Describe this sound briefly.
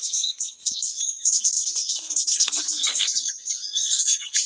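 Many small songbirds chirping and twittering densely and without a break, high-pitched.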